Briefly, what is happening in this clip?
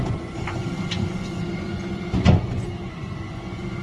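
Refuse lorry's rear bin lift working: a steady mechanical whine over the running truck, with several sharp knocks as a plastic wheelie bin is hooked on, lifted and banged empty into the hopper.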